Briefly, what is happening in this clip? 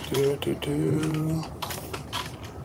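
Irregular clicking of keys being typed on a computer keyboard.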